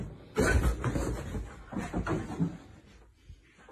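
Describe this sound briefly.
A dog running around a bedroom: irregular thuds and paw scrabbling.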